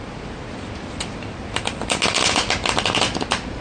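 Tarot cards being shuffled by hand: a single click about a second in, then a rapid run of card snaps for about two seconds.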